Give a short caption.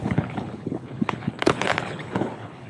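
Fireworks display: a rapid, irregular run of sharp bangs and clustered crackling pops, with several denser, louder volleys.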